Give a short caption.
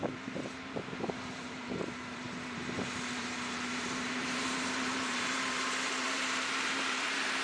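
Massey Ferguson 3085 tractor working with an Amazone Catros 3001 compact disc harrow: a steady engine drone under the rushing, rattling noise of the harrow's discs cutting the soil.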